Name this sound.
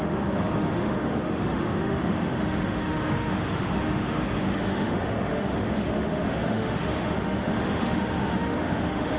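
jet aircraft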